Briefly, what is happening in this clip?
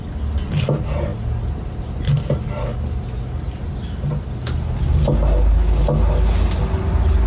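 Kitchen knife slicing a green pepper on a wooden cutting board.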